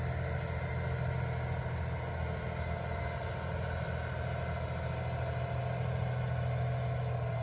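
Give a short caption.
John Deere 8335RT crawler tractor's six-cylinder diesel engine running steadily under load as it pulls a tillage implement through the soil.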